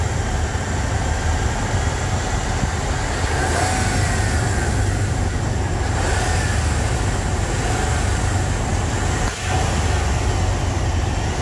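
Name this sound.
truck engine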